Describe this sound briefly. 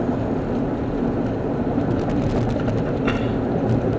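Steady in-cabin drone of a car cruising at freeway speed: engine hum with tyre and wind noise, and a few brief faint clicks.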